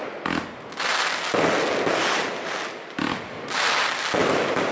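Aerial fireworks shells bursting overhead: a run of bangs, about six in five seconds, each trailing off.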